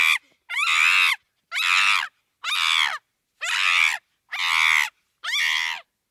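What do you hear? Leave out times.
Chimpanzee screaming.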